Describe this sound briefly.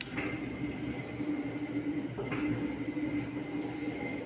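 Metal lathe running with a boring tool cutting the inside of a steel rock-breaker front head.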